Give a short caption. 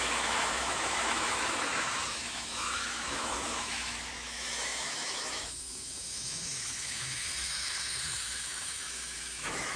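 Upholstery extraction tool drawn across a fabric sofa, its suction making a loud hissing rush that swells and drops with each pass, over the steady low hum of the extractor machine.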